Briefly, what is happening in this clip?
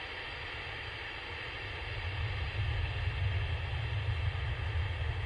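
Steady distant airfield ambience: an even hiss with faint high steady tones.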